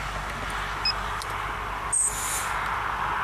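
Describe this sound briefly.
Small FPV quadcopter sitting armed on the ground with its propellers turning.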